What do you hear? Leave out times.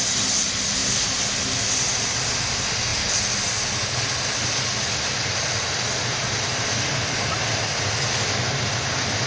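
Passenger train hauled by an electric locomotive passing close by.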